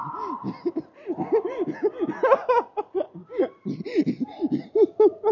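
Hearty laughter: short ha-ha pulses in quick succession, going on and off.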